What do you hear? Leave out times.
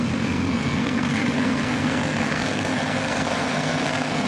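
Several racing kart engines running at speed around the track, making a steady buzz that holds without a break.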